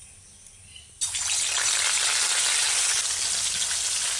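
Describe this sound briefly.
Rohu fish pieces, rubbed with turmeric and salt, going into hot mustard oil in a kadai.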